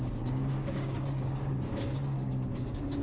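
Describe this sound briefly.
Jeep Cherokee prerunner's engine running hard, heard inside the cab, its pitch stepping up and down with throttle and shifts. Frequent knocks and rattles come from the truck driving fast over rough dirt.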